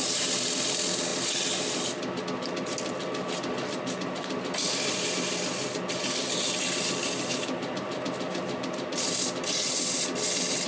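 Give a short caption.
Wood lathe running with a steady motor hum.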